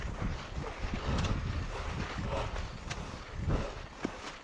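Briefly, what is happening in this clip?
Wind rumbling on an action camera's microphone during skiing, with the hiss of skis over snow and a few sharp scrapes or clicks.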